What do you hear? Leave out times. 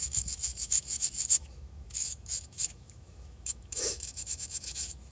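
Steel wire brush scrubbing corrosion off the arm of a transmission neutral safety switch.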